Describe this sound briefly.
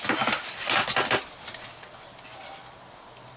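Knocks and scraping as a small blender's jug is tapped and scraped out over a mixing bowl to empty out pastry crumb mix.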